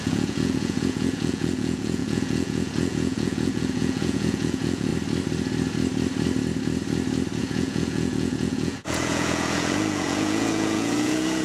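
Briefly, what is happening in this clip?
Yamaha FZ6's 600 cc inline-four through an Arrow cat-replacement tube and slip-on silencers.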